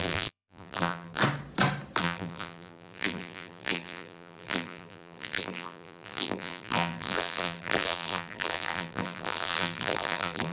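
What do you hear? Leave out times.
Slime being kneaded, pressed and stretched by hand, making quick irregular pops and crackles as trapped air bursts.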